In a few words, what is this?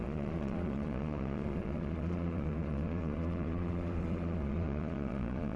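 bus engine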